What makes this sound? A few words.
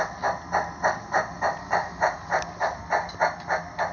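model train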